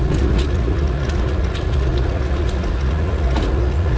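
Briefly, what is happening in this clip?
Bicycle rolling over asphalt with wind buffeting the camera microphone: a loud, steady low rumble with a faint steady hum.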